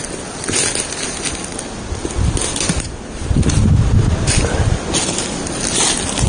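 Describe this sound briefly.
Footsteps on dry leaf litter and twigs.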